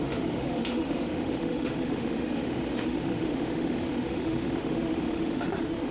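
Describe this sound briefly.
A metal ladle scooping steamed fish from a pan into a stainless-steel bowl: scattered sharp clinks and knocks of metal on metal over a steady low hum.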